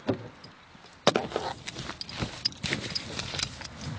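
A bunch of keys jangling and rattling, with a sharp click about a second in as a car door is opened.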